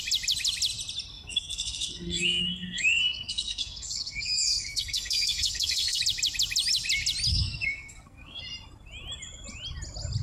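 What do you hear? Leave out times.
Songbirds singing.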